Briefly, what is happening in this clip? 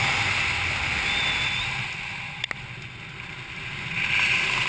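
Wind rushing over a GoPro's microphone during parachute canopy flight, swelling and easing as the canopy turns.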